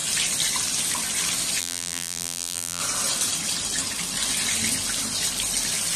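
Tap water running steadily into a washbasin, splashing over the head of a beard trimmer held under the stream to rinse it.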